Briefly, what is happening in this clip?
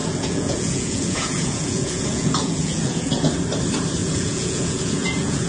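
Metal ladle scraping and clanking against a wok while fried rice is stir-fried, over a steady sizzle.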